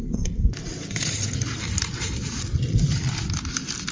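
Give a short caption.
Soft rustling and scraping of hands folding and rolling a loaded flour tortilla on a paper plate, over a steady low rumble of wind on the microphone.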